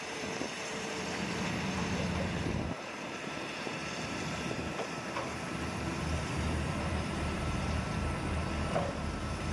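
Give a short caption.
Liugong B160C crawler bulldozer's diesel engine running under load, with its steel tracks clattering as it moves over the sand fill.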